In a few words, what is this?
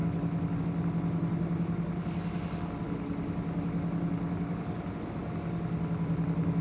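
engine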